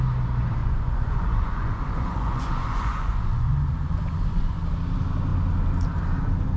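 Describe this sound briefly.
Dodge Charger Daytona 392's 6.4-litre HEMI V8 running at low revs on light throttle in slow traffic, a steady low rumble heard from inside the cabin, its pitch stepping up and down slightly with the throttle.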